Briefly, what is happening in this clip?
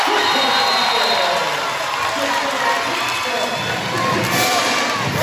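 Basketball game play: a ball bouncing on the court again and again, under the voices of players and crowd.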